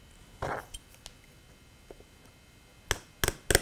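A scalpel blade cutting small 3D-printed parts off their mounts on a cutting mat: a soft scrape about half a second in, then a quick run of sharp clicks near the end as the blade cuts through.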